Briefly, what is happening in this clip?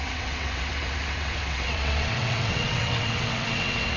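Flatbed tow truck's engine running steadily while it loads a pickup.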